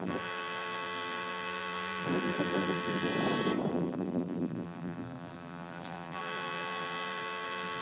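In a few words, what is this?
vehicle horn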